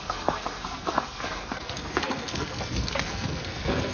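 Steady rushing hiss with many small crackles and pops throughout, from a fire hose's water jet playing on a burning wooden house.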